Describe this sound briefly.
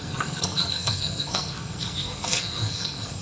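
Birds chirping in short, high, repeated twitters.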